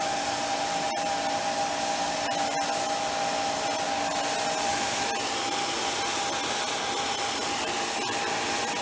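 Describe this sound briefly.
Homemade propane micro jet burner running steadily: a loud, even rush of the high-velocity air jet and burning propane, with a steady tone running through it, while the combustion can is sustaining its flame.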